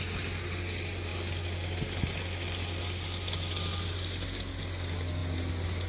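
A passenger train running slowly, heard from inside: a steady low hum with running noise, and a couple of short knocks about two seconds in.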